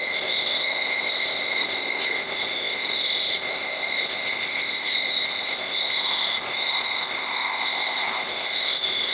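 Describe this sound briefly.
Insects chirping in a chorus, crickets among them.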